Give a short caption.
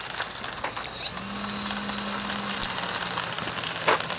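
Electric motor and propeller of a small homemade RC plane running steadily as it taxis over dirt, a buzzing hum with fine clicking.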